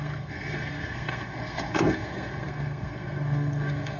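A Honda Accord sedan's trunk lid being shut once about halfway through, a single sharp thud over a faint steady low hum.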